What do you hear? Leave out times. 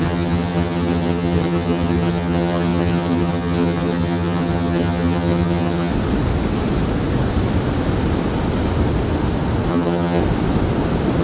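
Steady rush of a fast river current below a low dam, with water spilling over the weir, an even unbroken noise with no single events in it.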